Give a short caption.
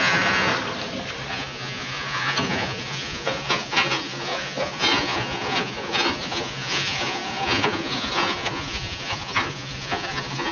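A steel rake scraping and rattling broken ash and clinker out of a steam locomotive's ash pan onto the ground, in irregular scrapes and clicks, over a steady low hum.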